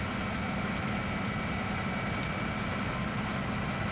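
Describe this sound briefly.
Fendt 516 Vario tractor running at steady engine speed, powering its Dalen front-mounted snow blower as it throws snow up the chute into a dump truck.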